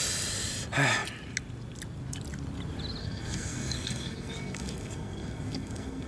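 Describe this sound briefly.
Close-up eating sounds: crunching and chewing of food with scattered clicks and smacks, over a steady low rumble.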